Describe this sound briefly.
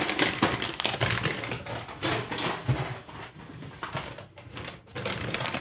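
Hands tearing and crumpling paper documents, receipts and newspaper.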